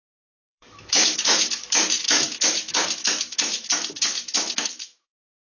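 Kazkin Silver Wolf full-metal rubber band pistol's mechanism clicking: a quick run of about fourteen sharp metallic snaps, roughly three a second, starting about a second in and stopping about a second before the end.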